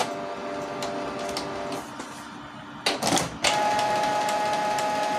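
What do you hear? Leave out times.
Canon G1010 ink-tank printer running a deep cleaning cycle, the stronger form of head cleaning: its internal motors whine steadily in three stages, broken by sharp clicks.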